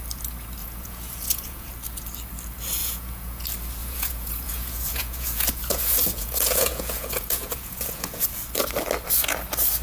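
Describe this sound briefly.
Eating sounds: a plastic fork scraping and tapping in a takeout container and mouth chewing, with scattered sharp clicks and knocks.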